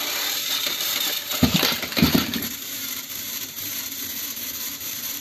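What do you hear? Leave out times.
Battery-powered plastic toy trains whirring along plastic track.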